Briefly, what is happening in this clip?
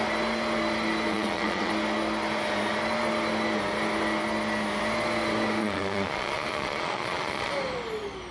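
Upright vacuum cleaner running steadily with a constant motor whine.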